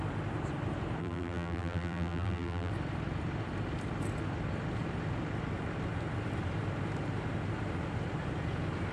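Pulling tractor's engine running steadily at idle, a constant low hum that neither rises nor falls, ahead of its pull.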